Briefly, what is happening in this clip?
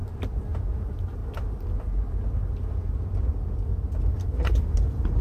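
Steady low road rumble inside a moving car, over which a colony of Korean native honeybees in a box on the front seat makes a rushing sound like waves or running water, with scattered light clicks.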